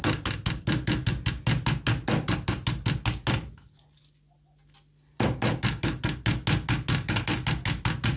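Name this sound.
meat mallet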